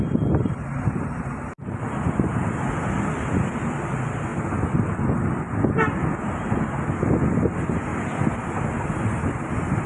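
Road noise and wind from a car driving at speed, heard from inside the car: a steady rushing noise, with a brief cut-out about one and a half seconds in.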